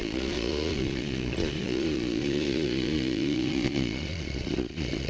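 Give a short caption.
Adventure motorcycle engine running under way, its pitch climbing and dropping back again and again as the throttle is worked.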